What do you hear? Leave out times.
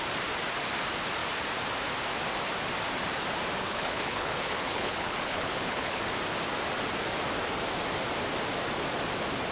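Jet engine running with a steady, loud rushing roar.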